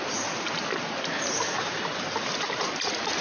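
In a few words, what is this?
baby monkey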